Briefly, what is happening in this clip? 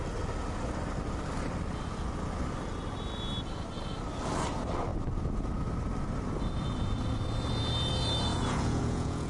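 Motorcycle riding through traffic: steady engine and road noise, with vehicle horns sounding many short honks along the way.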